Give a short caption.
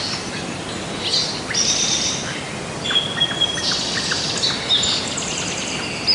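Birdsong, many quick chirps and sweeping calls over a steady noisy background. It is a recording that loops.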